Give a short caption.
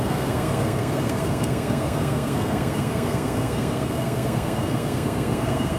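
Steady cabin roar of a CRJ700 regional jet climbing out after takeoff: its two rear-mounted turbofan engines and the rushing airflow, heard from inside the cabin. A faint steady high whine runs along over the roar.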